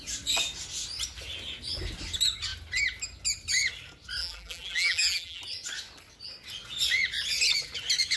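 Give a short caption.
Budgies chirping and chattering in many quick, high, short calls, with scattered light clicks among them.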